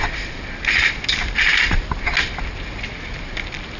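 A handful of sharp clicks and knocks, bunched in the first two and a half seconds, over a faint hiss.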